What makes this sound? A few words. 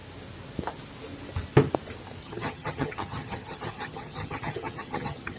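pencil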